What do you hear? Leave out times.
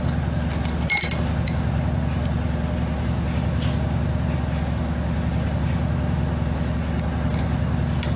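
Small hard tools, a craft knife and a metal ruler, clicking and knocking against a cutting mat as fondant is measured and cut.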